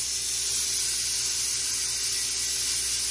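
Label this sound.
compressed air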